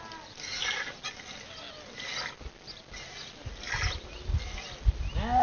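Short hissing squirts of milk hitting a metal pail as a cow is milked by hand, coming every second or so. A farm animal calls twice, once at the start and again near the end, each call about a second long, rising in pitch and then held.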